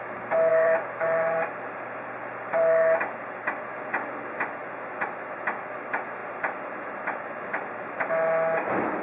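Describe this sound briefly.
3.5-inch 1.44 MB floppy disk drive reading and writing during a file copy. The motor hums steadily.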